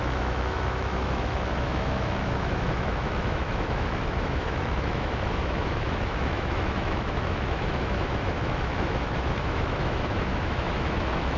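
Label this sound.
paramotor engine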